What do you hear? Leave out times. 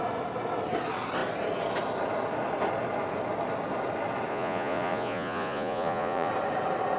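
Blowtorch flame burning steadily with a constant rushing hiss, with a few brief ticks.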